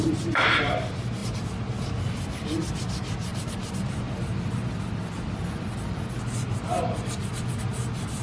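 Green Scotch-Brite pad rubbing oil into a muzzleloading rifle's wooden stock: a steady scratchy rubbing made of repeated strokes, with a brief sharp knock about half a second in.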